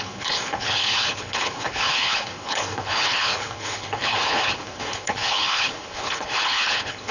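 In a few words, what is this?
leather strop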